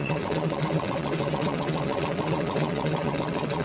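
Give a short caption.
Laser engraver starting a raster engraving job on a glass bottle in a rotary attachment.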